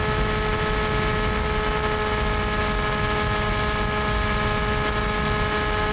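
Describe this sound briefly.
Electric motor and pusher propeller of an AXN Floater-Jet RC plane running at steady cruise throttle in flight.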